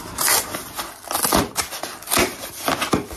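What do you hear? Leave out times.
A cardboard mailer being torn open and handled by hand: irregular tearing, crinkling and scraping of cardboard, with sharp clicks and rustles throughout.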